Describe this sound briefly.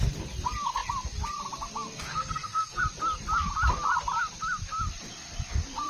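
Caged zebra doves (perkutut) singing.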